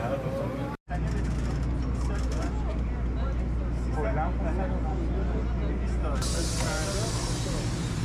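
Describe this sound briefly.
Airport apron shuttle bus running with a steady low engine rumble and passengers' chatter.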